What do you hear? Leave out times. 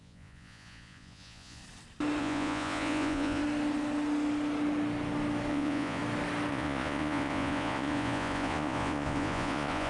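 Snowmaking guns running on the slope: a loud, steady hiss with a humming tone under it, mixed with skis scraping over snow.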